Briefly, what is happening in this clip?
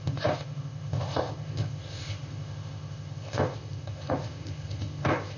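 Chef's knife dicing raw potatoes on a plastic cutting board: sharp single chops at an uneven pace, sometimes two or three in quick succession, with pauses between. A steady low hum runs underneath.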